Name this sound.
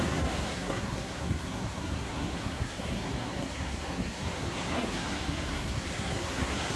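ocean waves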